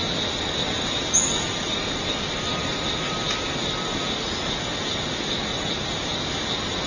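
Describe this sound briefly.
Rainforest insect chorus.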